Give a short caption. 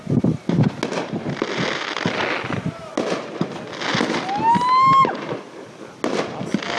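Aerial fireworks display: a run of sharp bangs from shells bursting, with crackling between them.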